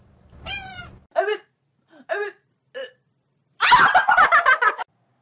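A few short, separate sounds, then a person laughing hard in a loud burst of about a second, about three and a half seconds in.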